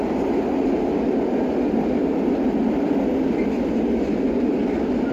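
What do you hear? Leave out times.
Freight train of open wagons rolling past close by: a steady, even noise of wheels on rails that does not change throughout.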